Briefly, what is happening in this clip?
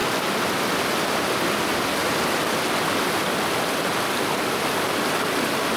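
A small, clear mountain river rushing and splashing over boulders in a steady, unbroken stream of water noise.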